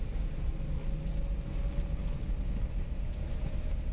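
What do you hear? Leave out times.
Steady low rumble of a car's engine and tyres heard inside the cabin on a wet highway, with a hiss of rain and road spray over it.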